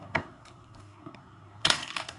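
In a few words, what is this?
blender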